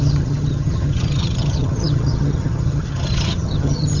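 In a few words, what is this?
bird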